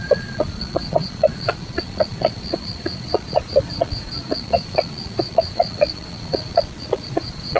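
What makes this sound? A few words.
junglefowl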